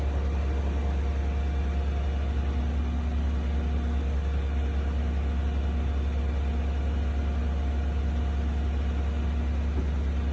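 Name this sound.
truck engine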